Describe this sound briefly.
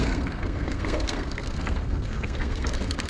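Mountain bike riding down a dirt and rock trail heard from an on-bike action camera: wind buffeting the microphone with a heavy rumble, tyres rolling over dirt, and frequent sharp clicks and knocks as the bike rattles over rocks.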